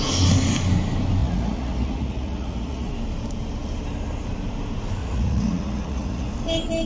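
Steady low engine and road rumble inside a moving vehicle, swelling a little at times, with a short high beep about six and a half seconds in.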